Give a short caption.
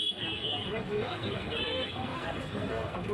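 People talking at a busy shop counter, several voices over one another, with street noise in the background and a couple of brief high tones.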